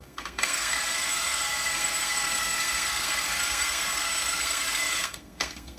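Cordless drill with a hook in its chuck, pulling on a wire strand clamped in a bench vise: the motor comes up to speed in a moment, runs at a steady whine for about four and a half seconds, then stops abruptly. A few faint clicks follow near the end.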